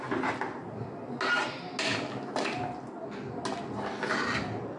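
Metal cookware clanking: about five sharp knocks and scrapes of pot, lid and utensil, spaced irregularly.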